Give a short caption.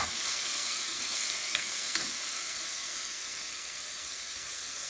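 Chicken frying in hot oil in a stainless steel pot, a steady sizzle, with a metal spoon clinking against the pot a few times as the pieces are stirred.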